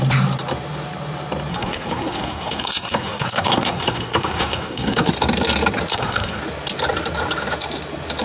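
Irregular small metallic clicks and taps of hand assembly: screws, a hand tool and 3D-printed plates being handled and fitted onto aluminium extrusion.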